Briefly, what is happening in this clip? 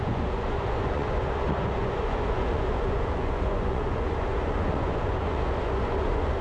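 Steady wind rush and low rumble on a ship's open deck at sea, with a constant hum from the ship running underneath.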